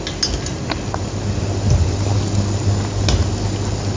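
Whole chicken boiling in a big pot of water, with bubbling and scattered small pops and clicks as chopsticks prod the bird to test whether it is cooked, over a steady low hum.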